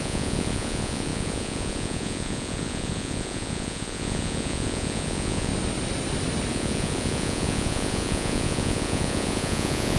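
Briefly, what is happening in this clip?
Airflow rushing over the microphone of a radio-controlled model aircraft's onboard camera in flight, over the running drone of its motor and propeller, with a thin high whine on top.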